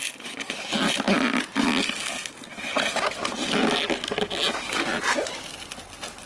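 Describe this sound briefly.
Fingers picking and prying at the glued flap of a cardboard box.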